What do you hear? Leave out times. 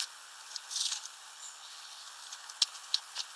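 Irregular sharp clicks and taps from European greenfinches and goldfinches cracking sunflower seeds and pecking at a feeder tray, with short high chirps now and then over a faint steady hiss.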